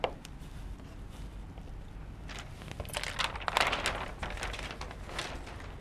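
Rustling and crinkling of a large sheet, a picture chart being pulled off a whiteboard and handled, in a run of noisy bursts that is loudest about four seconds in.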